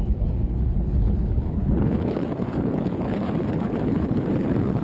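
A vehicle driving on a gravel road: a steady low rumble heard from inside the cab, then, about two seconds in, a sudden change to a harsher rush of wind buffeting the microphone over the road noise.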